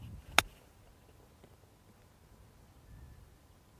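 A golf club striking the ball in a chip shot: one sharp click about half a second in.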